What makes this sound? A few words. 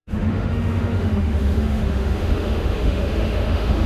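bus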